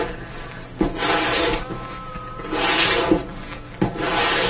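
Four rubbing strokes of a hand tool along a leather edge, about one a second, each beginning with a light click.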